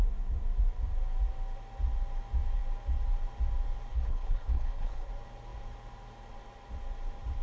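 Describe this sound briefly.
Steady hum and whine of the cooling fan on a battery charger/discharger under load.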